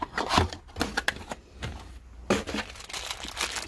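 Clear plastic parts packaging crinkling and rustling as it is handled, in short irregular rustles that get denser and steadier in the second half.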